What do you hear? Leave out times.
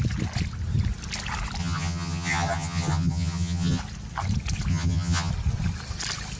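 Boots squelching through wet mud and hands rummaging in muddy grass, with many small wet clicks and splashes over a low, uneven rumble.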